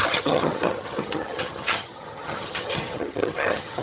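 A handful of separate light knocks and clacks as a plastic mixing bowl with a whisk in it is handled and lifted, the whisking having stopped.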